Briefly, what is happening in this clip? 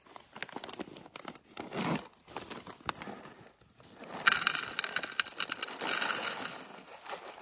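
Crinkling of a plastic granola bag being handled.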